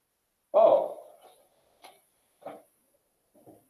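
A brief wordless vocal sound, a pitched hoot-like 'ooh' about half a second in that dies away over a second, followed by three faint clicks.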